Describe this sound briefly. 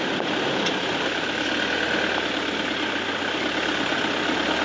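Iveco Daily 4x4's diesel engine running at low revs as the truck crawls over rocky ground, growing louder as it comes closer, with a few sharp clicks of stones under the tyres.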